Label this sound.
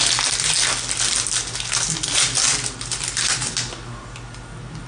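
candy wrapper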